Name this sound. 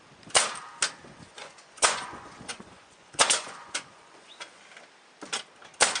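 nail gun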